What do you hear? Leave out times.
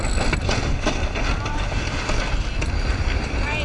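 Sailboat sheet winch being worked during a tack: rapid ratchet clicking and high, squeaky sliding tones as the sheet is hauled in on the drum. A steady low wind rumble runs underneath.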